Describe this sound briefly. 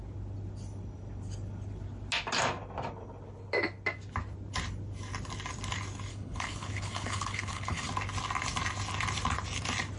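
Wooden spoon stirring and scraping egg yolk, sugar and cornstarch in a glass bowl.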